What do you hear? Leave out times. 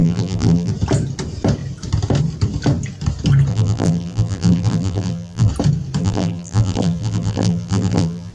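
A metal spoon stirring powdered pink lemonade mix into water in a plastic cup.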